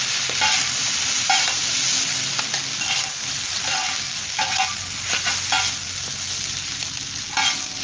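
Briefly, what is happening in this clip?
Chowmein noodles sizzling as they are stir-fried in a large iron tawa.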